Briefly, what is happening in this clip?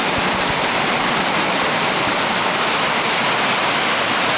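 Water from a garden wall waterfall sheeting down a stone wall and pouring over low weir steps into a pool: a loud, steady rush of falling and churning water.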